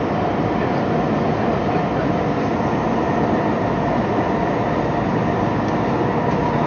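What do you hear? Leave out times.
Running noise of an E2 series Shinkansen heard inside the passenger car.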